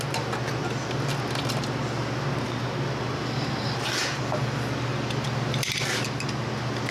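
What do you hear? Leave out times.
A steady low mechanical hum.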